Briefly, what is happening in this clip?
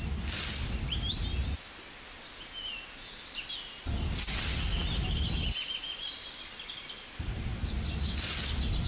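Birds chirping and singing in the background over a low rumble that drops out and returns several times. About seven short, sharp swishes stand out as the loudest sounds.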